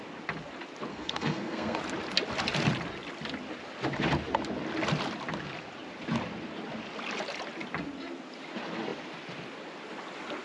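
Water slapping irregularly against the hull of a small drifting boat, with wind noise on the microphone.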